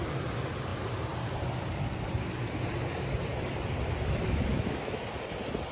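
Small stream rushing over a little cascade between rocks: a steady rush of water.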